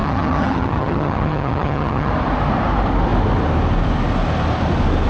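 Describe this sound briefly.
Road traffic on a city street.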